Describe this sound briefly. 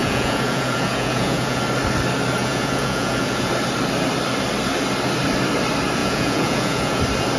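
World Dryer Model RA hand dryer running steadily, a rush of blown air over a steady motor hum with a faint high whine.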